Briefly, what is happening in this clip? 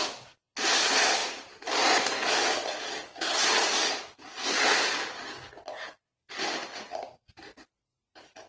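Three upside-down plastic cups being shuffled across a tiled floor in a shell game.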